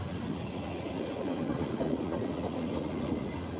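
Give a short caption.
CSX mixed manifest freight train passing close by.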